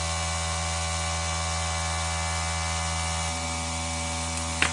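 Cooling fan of a Texa ZX7-250 welding inverter running with a steady, very noisy hum. It is out of balance and vibrates because a piece of one blade is broken off, and it stays noisy even after lubrication. One short click near the end.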